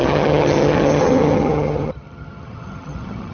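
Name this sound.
train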